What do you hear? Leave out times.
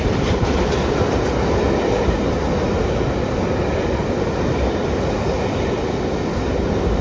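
A Siemens Vectron electric locomotive approaches and passes.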